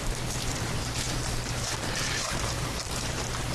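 Scattered light clicks and taps from trading cards and packs being handled, with a steady low hum underneath.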